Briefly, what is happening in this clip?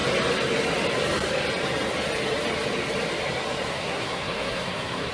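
SR Merchant Navy Class 35006, a three-cylinder 4-6-2 steam locomotive, running past close by.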